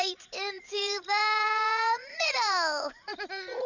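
A character's voice vocalising without words: short sung-like cries, then one long held note, then a gliding change of pitch near the end.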